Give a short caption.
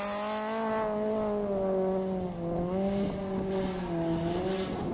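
Toyota GT86 drift car sliding through a cone course. Its engine revs rise and fall again and again through the turns, over the hiss and squeal of the rear tyres spinning and sliding.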